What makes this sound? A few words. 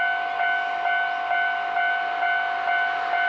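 level crossing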